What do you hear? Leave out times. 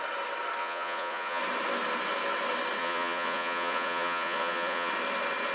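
Harrison M250 metal lathe running steadily with the spindle turning, while a threading tool cuts a thread into a steel knob.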